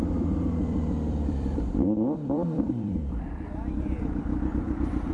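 Motorcycle engine running under way, then slowing down, with a brief rising-and-falling sound about halfway through, and settling to a steady idle as the bike comes to a stop.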